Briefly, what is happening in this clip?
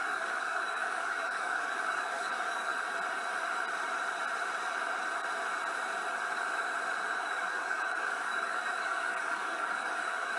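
Single burner of a homemade propane forge running at 7 psi, a steady even hiss with a faint high whistle, as it heats a steel bar toward forging temperature.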